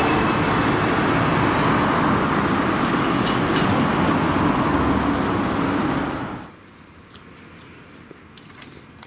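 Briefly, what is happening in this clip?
An electric train running on the line.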